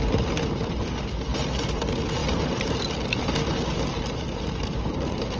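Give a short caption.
Storm wind and rain against a minivan, heard from inside the van: a steady rushing noise with a low rumble.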